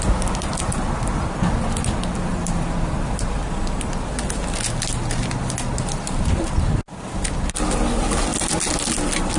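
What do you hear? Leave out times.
Clear plastic wrappers of individually wrapped sweets and their plastic bag crinkling and crackling as they are handled.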